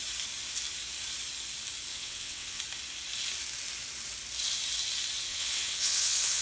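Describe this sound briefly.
Skirt steak and sliced peppers sizzling on a hot stainless steel teppanyaki griddle, with flat spatulas scraping and turning the meat on the steel.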